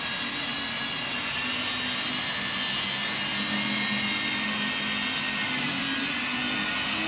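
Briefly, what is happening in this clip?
Small handheld electric polisher spinning a pad against a glass pane while polishing it, a steady high motor whine.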